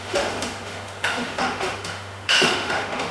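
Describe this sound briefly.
Steel ladle stirring rajma gravy in a metal pressure cooker.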